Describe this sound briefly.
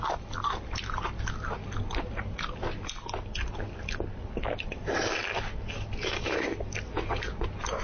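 Biting and chewing of crisp-crusted food, a string of irregular crunches.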